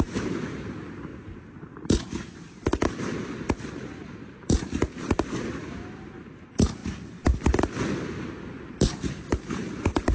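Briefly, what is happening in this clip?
Aerial fireworks going off in volleys.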